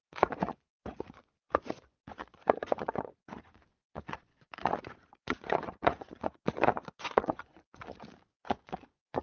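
Footsteps crunching on loose rock debris, about two steps a second, each one a short gritty crunch with silence between.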